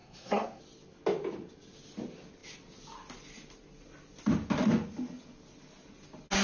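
Clunks and knocks of a steel mixer-grinder jar and its lid being handled and set on the base. About six and a half seconds in, the electric mixer grinder starts and runs steadily, grinding drumstick leaves, coconut and water into chutney.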